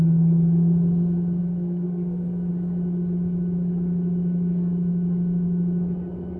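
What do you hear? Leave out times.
Steady low hum inside the cabin of a Boeing 737-800 taxiing on its idling CFM56 jet engines.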